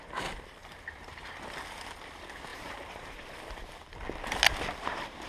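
Footsteps and rustling through leaf litter and scrub, with a few sharper crackles of brushed or snapped vegetation, the loudest about three-quarters of the way through.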